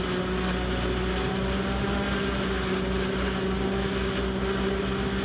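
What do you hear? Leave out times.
Ford 5000's four-cylinder diesel engine running steadily under heavy load, driving a one-row forage harvester that is chopping corn for silage.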